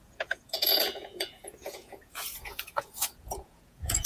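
Socket ratchet clicking and steel tools clinking against a lawn mower engine while its spark plug is being loosened, with a dull knock near the end.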